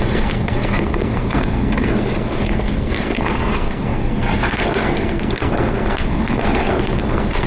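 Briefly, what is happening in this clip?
Hands working a motorcycle helmet's padded cheek pad back into its shell.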